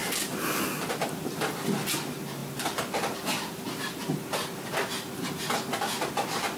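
Small dog pawing and scrabbling at a wooden piano bench: faint, scattered clicks and scratches of its claws.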